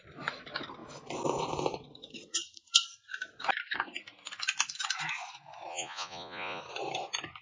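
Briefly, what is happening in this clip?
Close-miked eating sounds: chewing, with small spoons clicking against glass cups of corn porridge in short irregular taps.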